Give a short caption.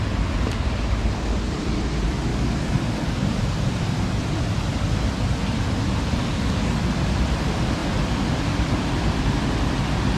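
Steady rush of water from a small mountain stream pouring over a waterfall, with wind buffeting the microphone.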